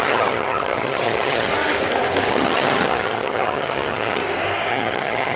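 Water sloshing and splashing around an elephant wading into a shallow stream, heard as a steady rushing noise with a few short knocks.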